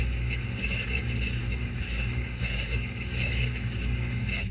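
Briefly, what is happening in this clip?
Whirlpool WTW4900BW washing machine's drain pump running, pumping out the rinse water with a steady motor hum.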